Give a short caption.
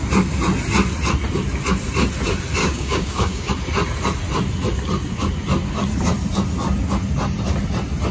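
LMS Jubilee class three-cylinder 4-6-0 steam locomotive 45596 Bahamas working a train past with hissing steam.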